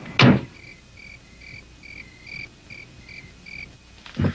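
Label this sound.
car door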